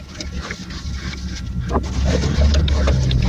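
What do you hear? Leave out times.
Handling noises from a Devilbiss FLG5 gravity-feed spray gun and its paint cup as it is emptied of thinners and wiped out.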